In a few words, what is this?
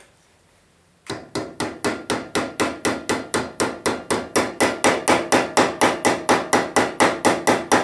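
hammer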